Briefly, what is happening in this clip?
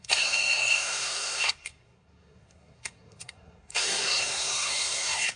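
Cordless drill driving a thread chaser through the threads of a broken bolt's hole in an engine. It runs in repeated short trigger pulses, its motor whine rising as it spins up and falling as it winds down each time.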